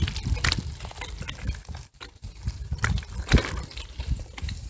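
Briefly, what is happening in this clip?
Bicycle rolling along a gravel path: tyres crunching over the stones and the bike rattling in dense, irregular clicks and knocks over a low rumble, with a few brief lulls.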